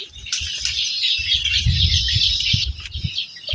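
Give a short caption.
Small birds chirping and twittering over and over.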